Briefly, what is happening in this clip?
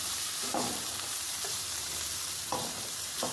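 Chopped onion and ground spices sizzling in oil in a pan on a low flame while a metal spatula stirs and scrapes the pan, three scrapes standing out above the steady sizzle.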